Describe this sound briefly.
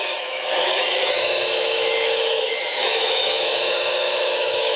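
Wedico scale-model Cat 966G wheel loader's electric motors and hydraulic pump whining, the pitch rising and falling as it drives and works the bucket. A repeated reversing beep sounds in several runs.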